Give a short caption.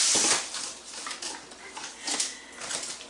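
Cardboard box being opened and unpacked: tape cut with scissors, flaps pulled open, contents shuffled and lifted out.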